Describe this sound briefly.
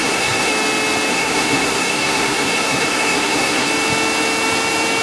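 Steady drone of the Cessna 172SP's four-cylinder Lycoming engine and propeller heard inside the cabin: a constant hum with a few steady tones over hiss, creeping very slightly up in pitch.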